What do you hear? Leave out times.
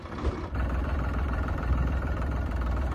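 Diesel tractor engine sound chugging at an even beat.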